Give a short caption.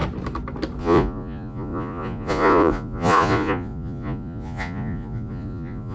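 Irregular clicks, taps and rustles of tangled printer cords and a plastic power adapter being handled and untangled.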